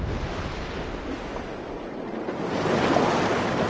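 Ocean water washing steadily, swelling louder about three seconds in.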